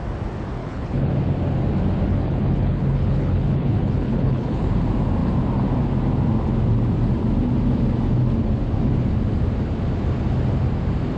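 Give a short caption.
City street ambience: a steady low rumble of traffic with wind buffeting the microphone.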